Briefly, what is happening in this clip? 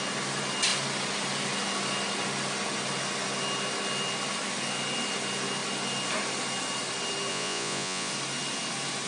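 Verville shavings bagging machinery running.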